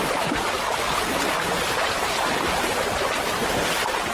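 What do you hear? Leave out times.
A shallow river running over stones, with splashing as a European bison wades through the water.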